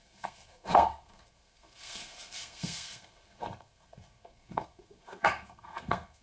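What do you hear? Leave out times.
Irregular knocks and clatter of wood and tools as a drill-press motor with its sanding disc is set into a wooden mount on a homemade disc sander, with a few stretches of scraping in between.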